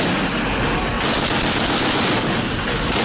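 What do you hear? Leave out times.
Ship-mounted M2 .50-calibre heavy machine gun firing in repeated bursts of automatic fire.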